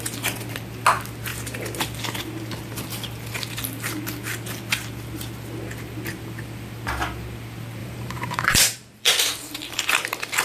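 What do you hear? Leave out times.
Slime being squeezed and pressed by hand in a glass dish, giving irregular sharp clicks and pops as trapped air bursts.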